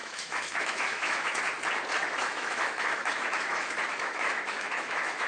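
Audience applauding: many hands clapping together, starting suddenly.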